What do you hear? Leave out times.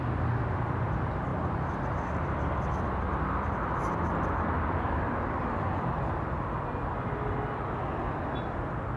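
City street traffic: cars driving past in a steady wash of noise.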